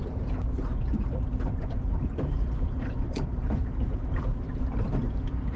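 Wind rumbling on the microphone and water slapping against the hull of a small fishing boat adrift, with scattered light knocks and a faint steady hum.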